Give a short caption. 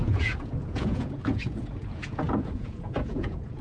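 Water slapping and knocking against a fishing boat's hull at sea, a dozen or so sharp irregular knocks over a steady low rumble.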